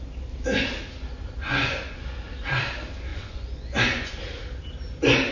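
A man breathing hard from exertion: five sharp, noisy exhales about a second apart.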